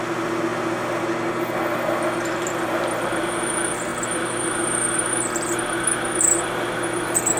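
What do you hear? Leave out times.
Milling machine spindle running steadily with a countersink cutting into a metal plate.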